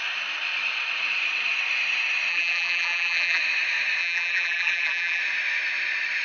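Fleischmann N-gauge BR 112 model diesel locomotive and its coaches running along the track: a steady mechanical rolling noise of small wheels on rail and the locomotive's drive, growing louder as the train passes close and easing off slightly near the end.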